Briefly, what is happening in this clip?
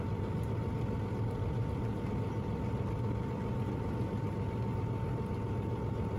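Tractor engine idling steadily, with a thin, steady high whine running over it.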